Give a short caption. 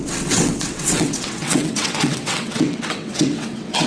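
Knife sawing through the crisp baked crust of a stuffed bread loaf.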